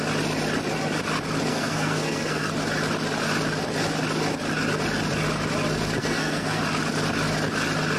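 A ferry's engines running with a steady low drone, under a constant rushing noise.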